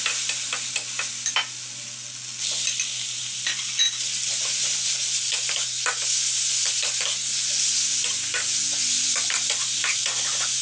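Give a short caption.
Sliced pork shoulder sizzling in hot oil in a wok while a spatula stirs it, with many sharp clicks of the spatula against the wok.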